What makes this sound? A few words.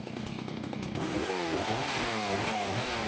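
chainsaw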